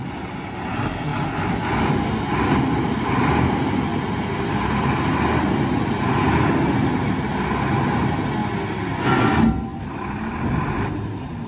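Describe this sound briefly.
Sinotruk HOWO 8x4 dump truck's diesel engine running.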